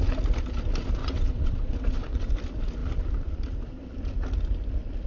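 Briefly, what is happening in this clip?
Cannondale mountain bike ridden down rough dirt singletrack, heard from a bike- or helmet-mounted action camera: wind buffeting the microphone, tyres on the dirt and the bike rattling and clattering over rocks and bumps.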